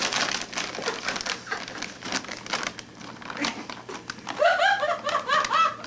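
A crinkly snack bag stuck over a dog's head, crackling and rustling as the dog moves about with it. A brief high-pitched voice sounds near the end.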